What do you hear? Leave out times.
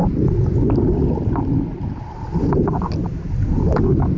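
Underwater sound of a camera moving through pond water: a muffled low rushing and gurgling of water with scattered sharp clicks and knocks, swelling in surges a few times.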